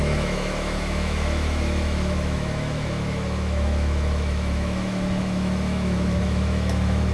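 Can-Am Maverick R's turbocharged three-cylinder engine idling smoothly on its new E85 tune, the leftover 100-octane fuel burned off so it no longer coughs or runs rich.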